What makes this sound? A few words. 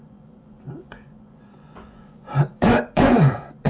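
cough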